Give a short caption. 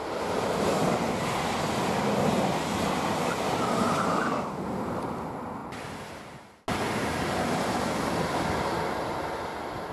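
ICE high-speed train passing at speed.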